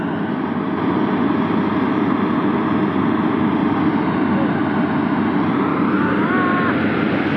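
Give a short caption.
A 4x4 pickup truck's engine running hard and steadily under load as the truck strains to climb out of deep mud while being pulled by a rope.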